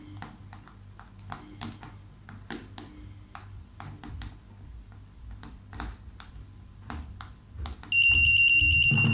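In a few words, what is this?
buzzer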